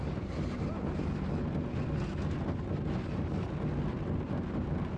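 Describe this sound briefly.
Adventure motorcycle running along a gravel road, its engine rumble mixed with wind on the helmet microphone and tyre noise over the gravel.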